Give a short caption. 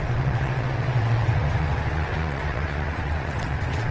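A steady low mechanical hum, like a vehicle or machine running, over outdoor background noise.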